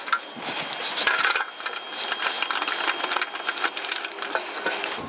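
Rapid, dense clicking and rattling of a Torx driver and loose bolt hardware against a clear plastic motorcycle windscreen as its mounting bolt is undone.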